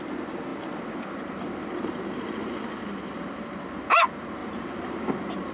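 A dog's single short yelp about four seconds in, rising sharply in pitch, over the steady low hum of a car cabin with the car standing still; a fainter short sound follows about a second later.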